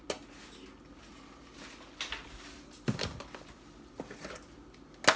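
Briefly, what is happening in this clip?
Clinks and short rattles of kitchenware against a glass baking dish while raw chicken is seasoned with pepper. A few separate knocks come first.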